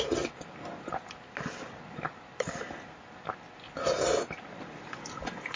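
Someone eating noodle soup: two short slurps, one near the start and one about four seconds in, between chewing and light clicks of chopsticks on a plastic bowl.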